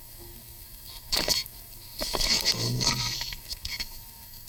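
Handling noise from a webcam being picked up and turned: a sharp knock about one and a half seconds in, then a second or so of rustling and scraping, with a few small clicks near the end.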